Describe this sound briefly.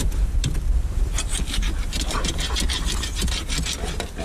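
A rod scraping and knocking against rock as it is poked into a crevice, many irregular clicks and scrapes.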